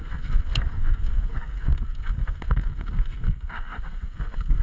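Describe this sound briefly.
Mountain bike descending a rough dirt singletrack, heard from a camera on the rider: steady low wind rumble on the microphone, tyres rolling over dirt, and the bike rattling and knocking over bumps.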